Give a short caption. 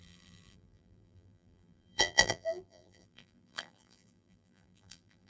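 A spatula stirring gnocchi in a pot of boiling water, with a few knocks against the pot.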